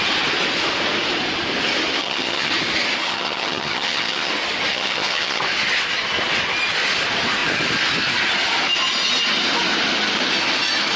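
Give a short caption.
Freight train of covered grain hopper cars rolling past: steady wheel-on-rail noise with occasional sharp clicks of wheels over rail joints, and some wheel squeal.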